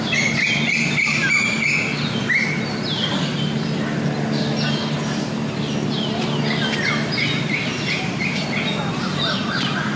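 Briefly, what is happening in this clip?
Several birds chirping and calling in the trees.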